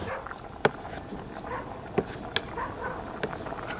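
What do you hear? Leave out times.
Scattered, irregular wooden knocks and clicks as a wooden stool is handled and repaired.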